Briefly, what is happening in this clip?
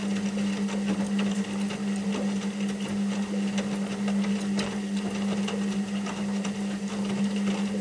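Washing machine running, its motor giving a steady hum with a dense mechanical churn.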